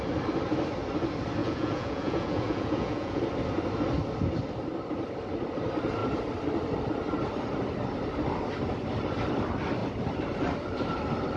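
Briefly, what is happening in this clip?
Long container freight train rolling through a level crossing.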